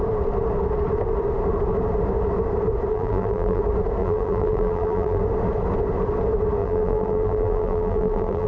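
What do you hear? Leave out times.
Steady rush of wind and road noise on the microphone of a vehicle descending a mountain road at speed, with a constant hum.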